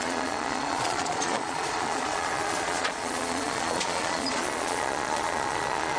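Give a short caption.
Kirovets K-700 tractor's V8 diesel running steadily under load, heard from inside the cab, while brush and small trees are crushed and snapped in front of it. Branches crack again and again.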